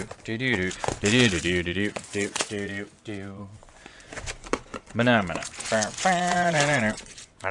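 A man sings wordless 'do do do' syllables over the crinkling and tearing of plastic shrink wrap being pulled off a booster box. The singing breaks off about halfway through, then starts again.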